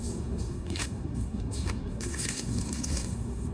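Thick, loose peel of a hallabong mandarin torn away from the fruit by hand: a few short, crisp rips and crackles, with a quick run of them a little after halfway.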